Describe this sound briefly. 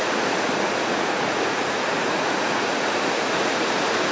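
Köprüçay River rushing through rapids.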